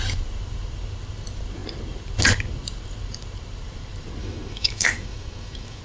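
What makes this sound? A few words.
kiss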